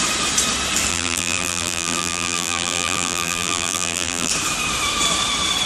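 Battery-powered toy car driving along asphalt, its small electric motor giving a steady, slightly wavering whine over a low street rumble.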